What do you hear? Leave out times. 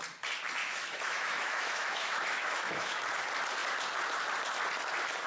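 Audience applauding.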